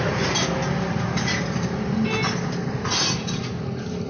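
Motorcycle fork springs and metal parts clinking against a steel basin as they are handled, a few light metallic clinks with the loudest about three seconds in.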